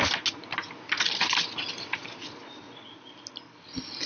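A quick, irregular run of small clicks and rattles through the first two and a half seconds, fading to a few faint ticks near the end.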